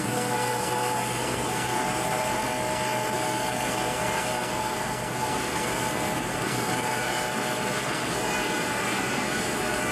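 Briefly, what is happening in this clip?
US Coast Guard HH-65 Dolphin helicopter running on the ground with its main rotor turning: a steady turbine whine from its twin turboshaft engines, with several held tones over the rotor noise.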